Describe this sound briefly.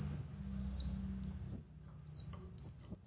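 Male kolibri wulung sunbird calling over and over.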